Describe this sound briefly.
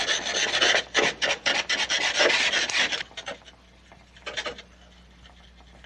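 Paint being scraped off the glass of an old mirror.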